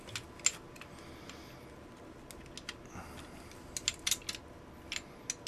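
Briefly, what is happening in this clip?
Scattered light metal clicks and taps from an M1A rifle's operating rod being worked against the steel receiver while its lug is lined up with the disassembly notch in the rail.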